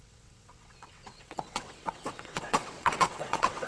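A horse's hooves clopping at a walk on a paved road, a few strikes a second, growing louder as the horse approaches after about a second of near silence.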